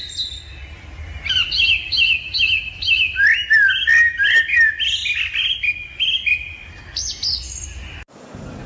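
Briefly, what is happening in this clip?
A bird chirping and whistling.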